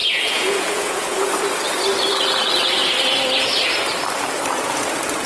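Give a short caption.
Forest ambience fading in.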